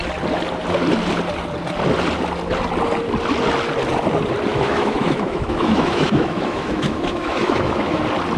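Several people wading through a shallow, muddy bog stream: the dark water splashes and sloshes around their legs with each irregular step.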